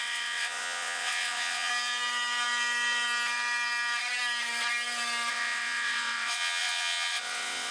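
Handheld rotary tool with a small grinding bit cutting a slot into a resin fishing lure body: a steady whine whose pitch and level shift slightly a few times as the bit works into the resin.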